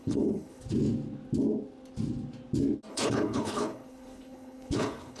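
Work boots stamping on a scored sheet of 11-gauge mild steel laid over a pit, forcing it to bend along the score lines: a run of about eight heavy thuds with a metallic clatter, roughly one every half-second to second. A faint steady hum runs underneath.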